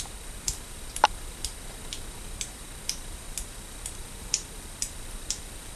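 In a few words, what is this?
clicks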